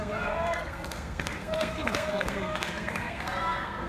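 Indistinct voices of several people talking across a large hall, with a few sharp ticks in the background.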